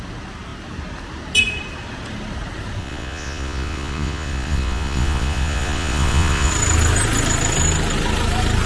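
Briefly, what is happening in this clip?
Street traffic.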